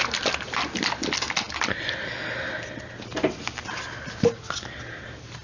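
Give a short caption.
Close handling of a plastic baby bottle and fabric.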